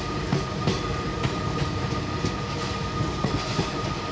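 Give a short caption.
Passenger train running, heard from aboard: a steady low rumble with the wheels clacking over rail joints.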